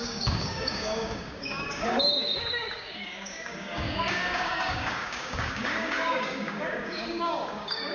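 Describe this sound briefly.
Basketball game sounds in a gym: a ball bouncing on the court with repeated knocks, under a steady mix of players' and spectators' voices echoing in the large hall.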